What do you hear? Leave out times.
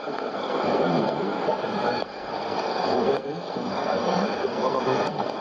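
Shortwave AM broadcast on 5830 kHz from a Sony ICF-2001D receiver: a voice is reading, mostly unintelligible under heavy static and hiss. The signal fades, with several brief sudden dips in level.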